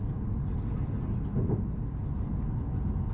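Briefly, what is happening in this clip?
Steady low rumble of a Joetsu Shinkansen train running, heard from inside the passenger car as it nears Echigo-Yuzawa station.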